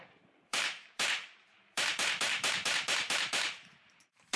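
GSG-5 semi-automatic .22 LR rifle firing: two single shots, then a fast string of shots at about six a second, and one more shot near the end.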